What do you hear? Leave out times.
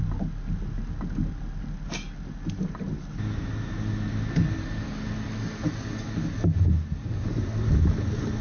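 Boat motor running steadily, with wind noise on the microphone and a few sharp knocks.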